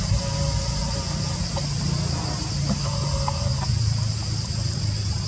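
Steady high-pitched drone of forest insects, over a continuous low rumble.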